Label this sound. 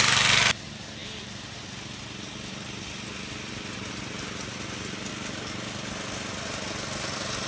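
locomotive engine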